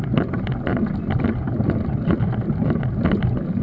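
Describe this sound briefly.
Mountain bike rolling over rough, wet asphalt, heard from a bike-mounted camera: a steady rumble of the knobby tyres with a constant run of small knocks and rattles from the bumps, and some wind on the microphone.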